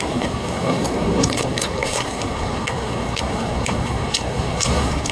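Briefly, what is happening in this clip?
Eating sounds: chewing, with wooden chopsticks clicking irregularly against ceramic rice bowls in a string of sharp, scattered clicks.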